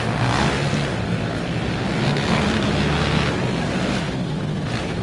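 Several racing quad (ATV) engines running hard on a motocross track, their revs rising and falling.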